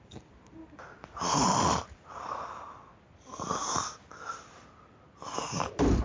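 A person breathing loudly in and out close to the microphone, about five drawn-out breaths like a mock snore. About five and a half seconds in comes a sharp knock, followed by two short high-pitched vocal sounds that rise and fall.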